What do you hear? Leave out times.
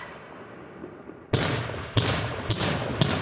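Aerial fireworks shells bursting overhead. A few scattered bangs come first.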